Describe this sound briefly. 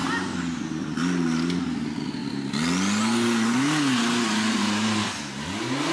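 An off-road competition vehicle's engine revving hard.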